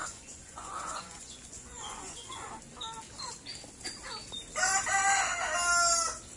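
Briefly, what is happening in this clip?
Chickens clucking and calling as they feed.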